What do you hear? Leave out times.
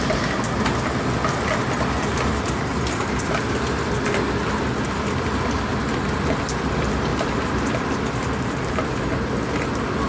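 Rain falling steadily: an even hiss dotted with many small raindrop ticks.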